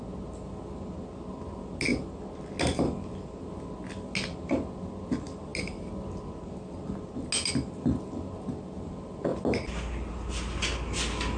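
Metal spoon clinking and scraping against a drinking glass while stirring cereal in milk: irregular clinks, a few louder than the rest, with a sharper knock near the end.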